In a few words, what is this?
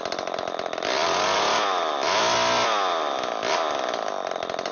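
chainsaw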